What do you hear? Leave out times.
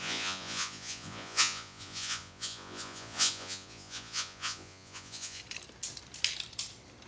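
Irregular clicks and short rustling crackles as small Beyblade tops and parts are handled and set down.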